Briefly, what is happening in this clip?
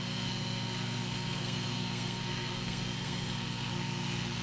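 Quadcopter's electric motors and propellers running steadily, heard close up from the camera on the frame: a buzz of several close tones that drift slightly in pitch as the motor speeds change.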